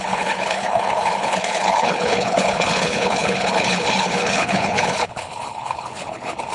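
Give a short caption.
Small tin-and-metal toy auto rickshaw clattering and whirring steadily, a fast mechanical rattle.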